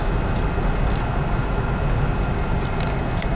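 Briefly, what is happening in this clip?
Low, steady in-cabin hum of a 2005 Honda Civic's 1.7-litre four-cylinder engine as the car moves off slowly, with a couple of faint clicks.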